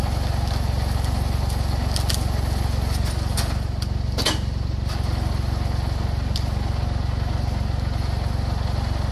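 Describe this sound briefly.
Fendt tractor's engine running steadily to drive a Posch Hydro Combi 26 firewood splitter, with sharp cracks and knocks now and then as birch logs are split and the pieces knock against the machine.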